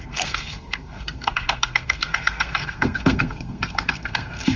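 A quick run of light clicks and taps from tools and engine parts being handled at the engine bay, with a couple of soft knocks about three seconds in.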